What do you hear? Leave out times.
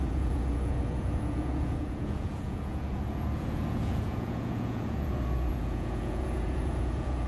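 Cummins L9 diesel engine and ZF EcoLife six-speed drivetrain of a 2021 Nova LFS transit bus running under way, heard inside the cabin near the rear-mounted engine, with road noise. The engine note shifts in pitch a few times.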